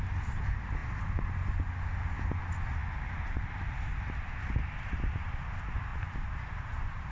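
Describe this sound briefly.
Footsteps of a person walking on grass, a steady run of soft thuds, over a constant outdoor hiss.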